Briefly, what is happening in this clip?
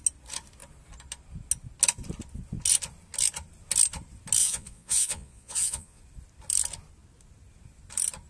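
Ratchet wrench clicking as lug nuts are run down onto a car's wheel studs: bursts of rapid clicks.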